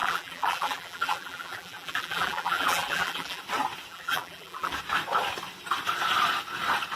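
Knife cutting through soft brown wheat bread on a bamboo chopping board: faint, irregular scraping strokes with a few light clicks of the blade against the board.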